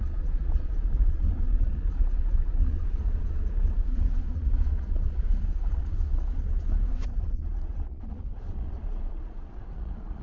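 Steady low rumble of a vehicle driving, with a faint engine hum, easing off over the last few seconds.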